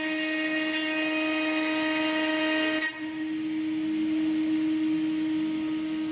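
AccTek AK6060H CNC mould-milling machine cutting aluminium with an end mill: the spindle and cutter give a steady whine with several overtones. About three seconds in the sound dips briefly and the upper overtones thin out, leaving the lower whine.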